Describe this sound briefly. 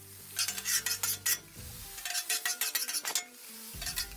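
Metal scraper rasping across the steel top of a Blackstone griddle in quick repeated strokes, with liquid sizzling on the still-hot surface.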